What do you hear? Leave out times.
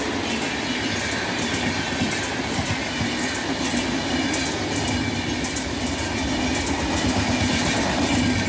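An Indian Railways WAP-7 electric locomotive and its passenger coaches pass close at speed.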